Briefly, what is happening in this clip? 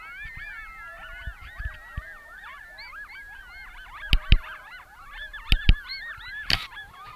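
A group of coyotes howling and yipping together, many wavering high calls overlapping, opening with a rising howl. A dozen or so sharp, loud cracks cut through the chorus at irregular intervals and are the loudest sounds.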